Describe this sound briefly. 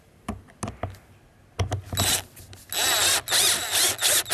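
Hands taking apart an old electric fan's plastic and metal parts: scattered clicks, knocks and rubbing.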